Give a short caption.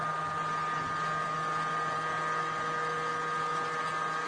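Tank autoloader (T-72-type carousel loader) running as its electric drive turns the carousel to bring up an armour-piercing round: a steady whirr of several fixed tones.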